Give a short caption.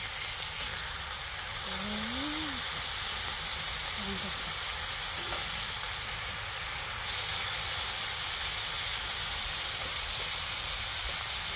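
Beef striploin searing in butter in a hot cast-iron skillet: a steady, even sizzle of fat and juices spitting in the pan.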